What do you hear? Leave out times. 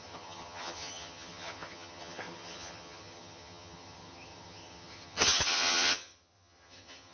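MIG welder arc crackling as it welds the steel laminations of a microwave oven transformer core together.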